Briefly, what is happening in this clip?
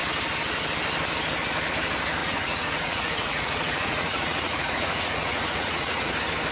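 Band sawmill running steadily between cuts, a dense mechanical din with no log in the blade.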